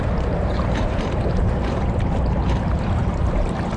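Water lapping and trickling along the hull of a moving kayak, with small splashes and a low steady wind rumble on the microphone.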